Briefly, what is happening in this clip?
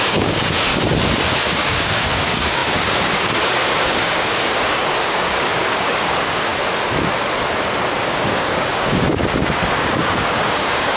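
Steady rushing of whitewater at Thunderhouse Falls, a large river cascade running over granite ledges at low water.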